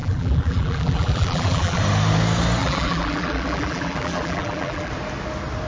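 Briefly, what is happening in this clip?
Wind rumbling on the microphone.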